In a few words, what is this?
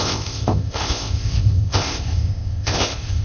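hoe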